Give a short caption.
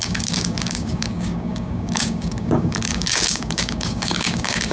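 Upper Deck hockey-card foil pack crinkled and torn open by hand: a run of irregular crackles.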